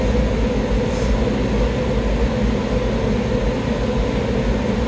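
Steady low background rumble and hum of a large room, even throughout with no distinct event standing out.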